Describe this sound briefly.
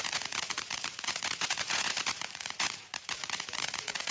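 Grand Patriot 'Glitz & Glamour' 200 g firework fountain spraying.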